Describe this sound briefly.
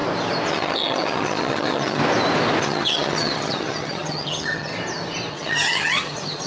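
Many birds chirping and calling in a dawn chorus.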